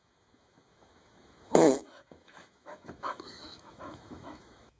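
Grey pit bull-type dog letting out one loud, short bark-like cry about two seconds in, followed by a run of quieter, broken grumbles and whines.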